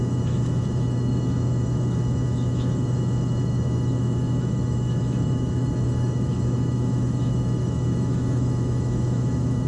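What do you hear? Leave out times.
Turboprop airliner heard from inside the cabin while climbing after take-off: a loud, steady propeller drone with a strong low hum and a set of steady higher tones above it, over a rushing background.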